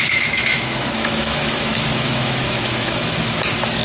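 Hand tools clinking against metal in a short clatter with a brief ring, then a single sharp click near the end, over a steady low hum.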